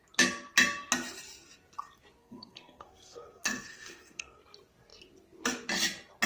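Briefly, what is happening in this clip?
Metal spoon scraping and clinking against a stainless steel plate as the last bits of food are scooped up. The sharp clicks come in irregular clusters, and a few ring briefly.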